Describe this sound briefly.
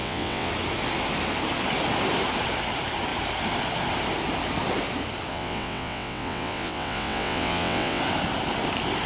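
Small waves washing steadily onto a sandy shore, with wind in the background.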